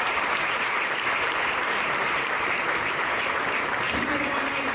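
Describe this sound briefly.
A large audience applauding steadily, dense clapping at the close of a talk.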